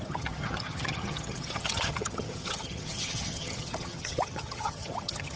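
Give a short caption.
Small live fish flapping and splashing in shallow water in a plastic basin: a scatter of short, irregular splashes and taps.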